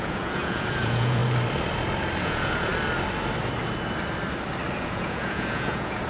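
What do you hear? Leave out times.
Engine and road noise heard from inside a vehicle creeping along in slow traffic.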